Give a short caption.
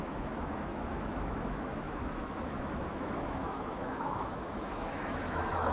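Road traffic on a wide multi-lane street: cars passing in a steady wash of engine and tyre noise that swells and fades as vehicles go by.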